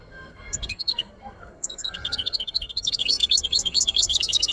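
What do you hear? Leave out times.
Goldfinch hybrid singing.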